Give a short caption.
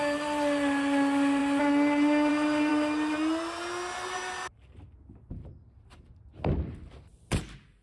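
Handheld wood router running under load as it cuts through OSB floor sheathing.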